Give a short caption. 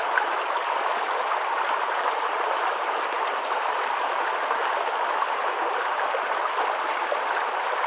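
Shallow rocky stream flowing steadily over stones, an even rushing and burbling of water.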